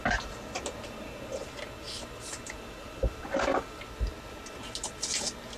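A few faint, scattered clicks and light rustles of small objects being handled, the loudest about three seconds in.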